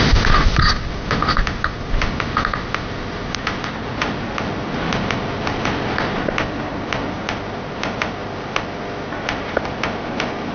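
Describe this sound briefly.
Close handling noise.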